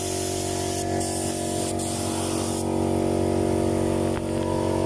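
Compressed-air paint spray gun hissing in short bursts, broken by brief trigger releases about one and two seconds in, then stopping about three seconds in. A steady machine hum runs underneath.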